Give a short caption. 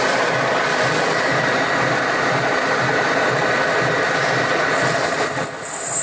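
Metal lathe turning a steel hydraulic cylinder rod: steady machining noise with a hiss and a high, steady whine.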